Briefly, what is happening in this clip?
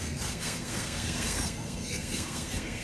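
Cloth rubbing cooking oil over a cast iron cauldron to season it, with a couple of light knocks against the pot.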